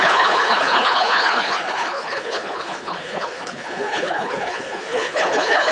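A crowd laughing loudly at a joke, many voices at once. It is loudest at first, eases off a little, then swells again near the end.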